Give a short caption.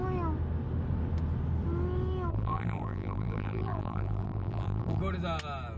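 Tuned BMW M235i's turbocharged straight-six accelerating hard.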